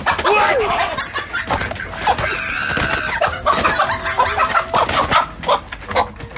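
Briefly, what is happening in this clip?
Gamecocks squawking and clucking in alarm as a hand grabs at them inside a wire dome cage, with scuffling and sharp clatters from the birds against the wire.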